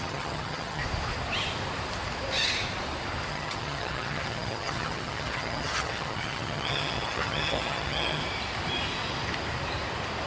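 Forest ambience: a steady hiss with a few short, high-pitched animal calls and chirps scattered through it, the loudest about two and a half seconds in and a cluster of brief calls near the end.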